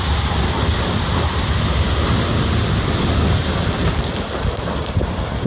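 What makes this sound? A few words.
sparklers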